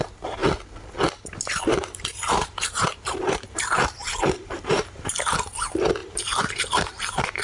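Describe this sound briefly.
Close-up biting and chewing of soft, powdery frozen shaved ice.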